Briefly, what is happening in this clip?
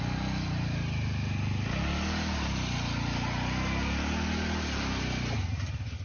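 Motor scooter engine running and revving as the scooter is worked through deep mud.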